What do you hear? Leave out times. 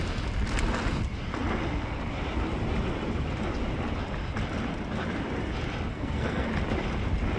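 Wind noise on the microphone of a mountain bike descending a dirt and gravel trail, with tyres rolling over the ground and a few sharp knocks as the bike rattles over bumps.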